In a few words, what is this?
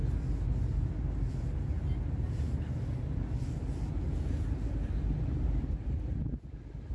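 wind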